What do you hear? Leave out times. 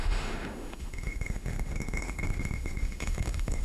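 Fingers tapping quickly on a small glass bottle of liquid held right at the microphone, a dense run of light glassy clicks.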